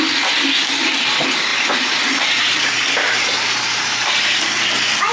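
Battery-powered toy trains and cars running on plastic track: a steady rattling hiss with scattered clicks.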